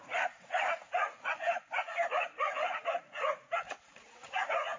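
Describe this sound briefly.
A pack of hunting dogs barking in fast, overlapping volleys with a few brief lulls, holding a wild boar at bay.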